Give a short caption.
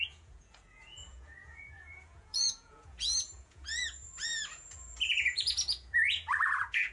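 White-rumped shama singing, with imitations of other birds' calls (lovebird, kapas tembak and spiderhunter).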